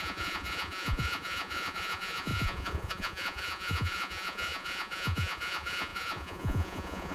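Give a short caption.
Scooter engine started and running with the CVT transmission cover off, giving a steady whine with rapid, regular ticking from the exposed belt drive.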